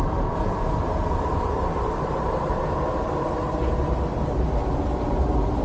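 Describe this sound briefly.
Dark, sustained horror-film drone of layered held tones.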